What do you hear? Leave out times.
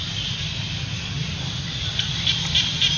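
Outdoor ambience: small birds chirping in quick runs of high notes over a steady low rumble.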